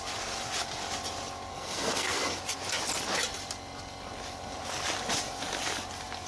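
A small engine running steadily, with a few short scraping knocks of work about two and three and a half seconds in.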